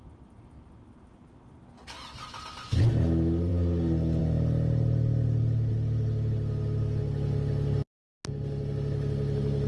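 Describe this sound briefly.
Car engine cold start.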